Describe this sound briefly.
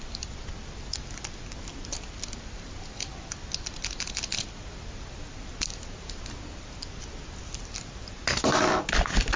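Small plastic clicks and ticks as fingers handle a tiny plastic Kinder Joy toy figure.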